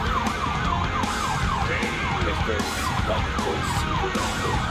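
Ambulance siren on a fast yelp, heard from inside the ambulance: quickly repeating falling sweeps, about four a second, over a steady low rumble.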